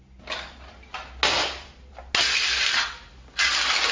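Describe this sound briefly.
Small hard objects clattering and knocking as they are thrown or knocked from a coffee table and scatter across a hard floor.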